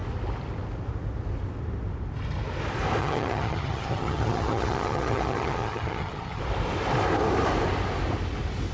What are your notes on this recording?
sound of the waves, At the beach, Zoom H2n MS+XY +Sptial Audio